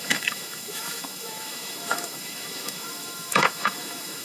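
A few scattered sharp clicks and taps, with a louder quick cluster of three about three and a half seconds in, as the oil drain bolt of a Yamaha Moto-4 is worked loose by hand over the drain bucket.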